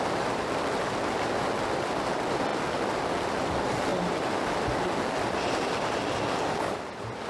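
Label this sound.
rain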